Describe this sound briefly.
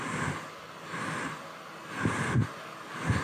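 Hair dryer running.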